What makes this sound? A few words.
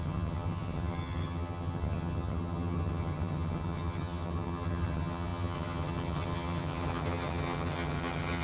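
bus engine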